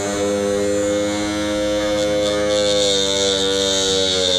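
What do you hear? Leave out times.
Homemade cutter's 12 V 555 DC motor spinning a small cutting disc, a steady whine whose pitch sags several times as a thin wooden stick is pressed into the disc.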